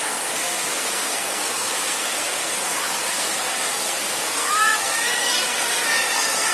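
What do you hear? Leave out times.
Steady rush of water from a brook's small cascade pouring into a pool.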